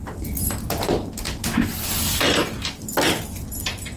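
Tarot cards being handled and shuffled at a table: short, irregular rustles and light clicks, with a longer rustle around the middle.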